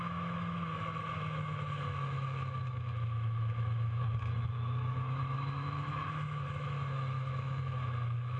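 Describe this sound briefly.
Kawasaki ZRX1200 motorcycle's inline-four engine heard from on board while riding. The engine note rises and falls with the throttle.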